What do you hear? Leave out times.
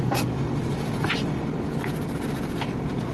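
Paring knife slicing a lime into wedges on a wooden cutting board: uneven taps and scrapes as the blade cuts through and meets the board, over a faint low hum.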